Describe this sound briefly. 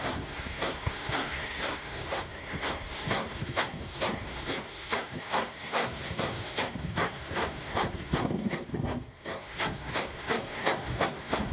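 Steam locomotive working a train on the move, heard from just behind its tender: a steady, quick rhythm of exhaust beats over a constant rush of steam and air.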